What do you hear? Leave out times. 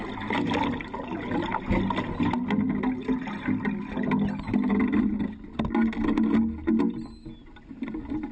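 Water rushing and splashing against the hull and a GoPro's waterproof dive housing at the waterline of a small boat under way, coming in uneven surges and dulled by the sealed housing.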